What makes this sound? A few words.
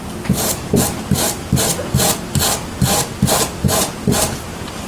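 scraping tool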